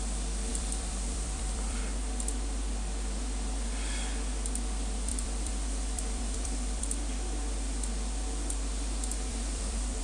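Steady low electrical hum with faint, scattered computer mouse clicks every second or so.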